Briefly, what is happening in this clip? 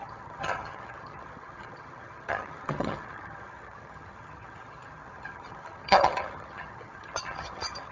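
Scattered metallic clinks and knocks of a wrench working on the pipe union fittings at the bottom of a water tank.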